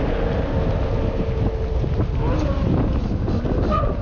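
Heavy wind buffeting on an action camera's microphone while riding an electric mountain bike at speed, with a steady hum that fades out a little past two seconds in.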